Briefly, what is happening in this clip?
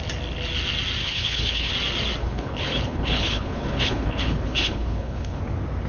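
Brushless power drill driving a mounting screw through a metal wall enclosure into the wall. Two sharp clicks come first.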